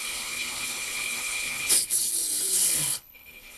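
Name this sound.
rotary tool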